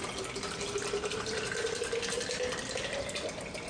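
Lemon water being poured from a pitcher into a glass, its pitch rising steadily as the glass fills.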